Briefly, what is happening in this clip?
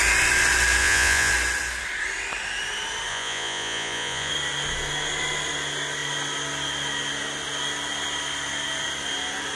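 Jamara Gyro V2 coaxial RC helicopter: a few brief clicks while it binds.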